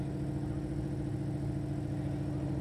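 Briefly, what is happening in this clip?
An engine running steadily at idle, a constant hum at one fixed pitch, with faint voices in the background.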